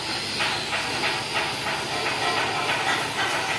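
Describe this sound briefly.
Dockyard work sounds: a steady background noise.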